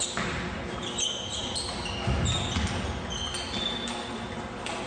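Table tennis rally: a celluloid ping-pong ball clicking off the bats and the table in quick succession, about two hits a second, each with a short echo.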